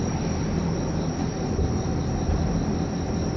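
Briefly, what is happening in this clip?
Night insects trilling, a steady high-pitched trill over a low background rumble.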